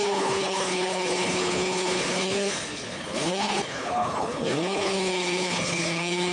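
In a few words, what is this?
chainsaw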